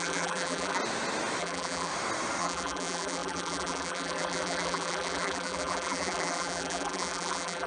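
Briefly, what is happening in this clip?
Hand-held hair dryer blowing loud and steady at close range.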